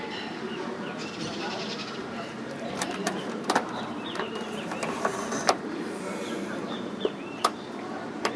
lago paranoá, brasília, brazil
sounds in a lake paranoá
Brasília - Brazilian Federal District, Brazil, 27 June